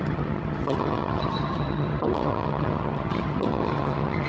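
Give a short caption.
Tennis ball struck by rackets in a baseline rally.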